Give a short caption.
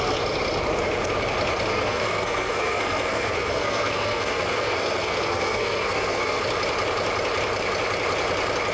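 Diesel engines of a V180 diesel locomotive idling at standstill: a steady, unchanging running with a constant high whine over it.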